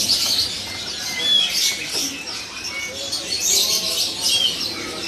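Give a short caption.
Many caged songbirds chirping and twittering together.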